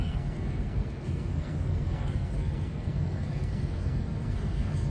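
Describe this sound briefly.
City street ambience: a steady low rumble of road traffic.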